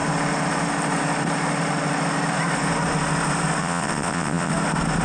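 Off-road truck's engine idling steadily, with a few light knocks.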